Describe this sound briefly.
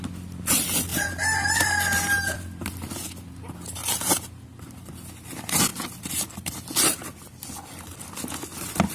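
Hands and a knife cutting packing tape and tearing and handling a paper-wrapped cardboard parcel, with scattered clicks, crinkles and rustles.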